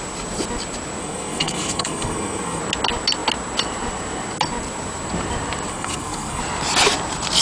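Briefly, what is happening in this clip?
Scattered metal clicks and short scrapes as an 1890s Victorian sewing machine is handled: its round painted cover plate and a small knob are moved by hand.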